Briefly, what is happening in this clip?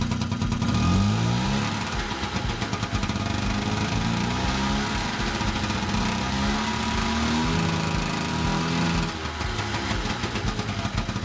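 A 1978 Honda NC50 Express moped's 49cc two-stroke single-cylinder engine running through its stock, unmodified muffler.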